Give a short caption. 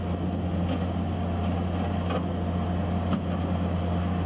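Takeuchi TL126 compact track loader's diesel engine running steadily, with a deep, even hum.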